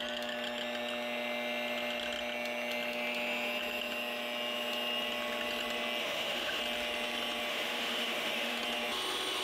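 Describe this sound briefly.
Electric hand mixer running at medium speed, its steady motor whine and whirring beaters whipping warmed whole eggs and sugar into a foam for a genoise.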